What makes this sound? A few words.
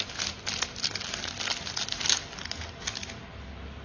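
candy wrapper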